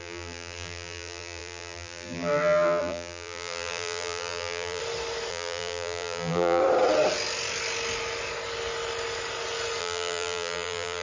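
Sheep bleating three times: about two seconds in, a louder call about six seconds in, and a short one near the end. From about three seconds in, an electric sheep-shearing handpiece runs with a steady hum.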